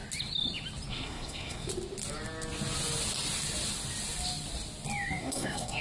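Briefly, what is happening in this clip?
Small songbirds chirping and whistling in short, rapid notes, with sharp clicks in between.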